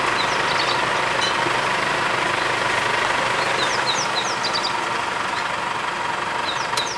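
Game-drive vehicle's engine running steadily, cutting off near the end, with birds chirping briefly a few times over it.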